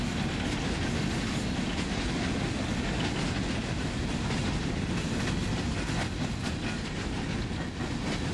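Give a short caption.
Union Pacific coal train's hopper cars rolling steadily past, a continuous rumble and clatter of steel wheels on the rails.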